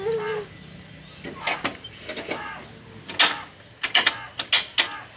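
Sharp clicks and clunks from the controls of a parked compact tractor being worked by hand: lever and steering mechanisms knocking a handful of times, the loudest about halfway through, with a quick cluster of clicks near the end.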